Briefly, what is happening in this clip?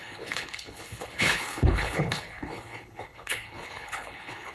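A person biting into a hamburger and chewing it with mouth closed: faint scattered clicks and smacks.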